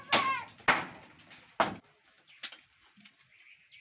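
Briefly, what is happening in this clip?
A rickety wooden door in a corrugated iron wall being pushed and knocked.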